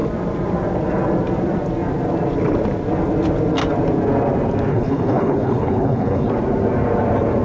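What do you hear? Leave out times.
A boat engine running steadily, slowly growing louder.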